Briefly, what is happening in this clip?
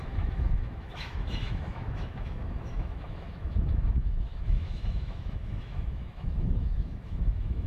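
A steam-hauled train of vintage carriages rolling past on the rails.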